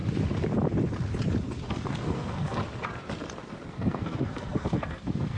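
Mountain bike riding down a rocky trail: tyres rolling and knocking irregularly over rock and loose stones, the bike rattling, with wind rumbling on the microphone.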